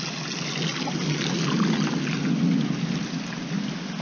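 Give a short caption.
Unicycle tyre rolling through shallow floodwater on a wet path, with splashing water over a steady rush of water.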